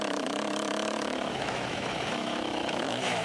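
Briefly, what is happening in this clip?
Off-road motorcycle engine running under constant throttle changes as the bike is ridden over the course, its pitch repeatedly rising and falling as it revs up and backs off.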